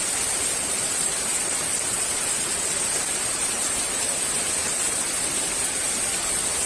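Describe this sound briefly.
Heavy rain falling, a steady even hiss with no separate drops, thunder or other events standing out.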